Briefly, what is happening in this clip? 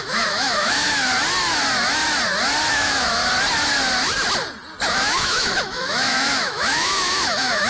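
Brushless motors and ducted propellers of a GEPRC Cinelog 35 cinewhoop FPV drone whining close up, the pitch swinging up and down without pause as the throttle changes.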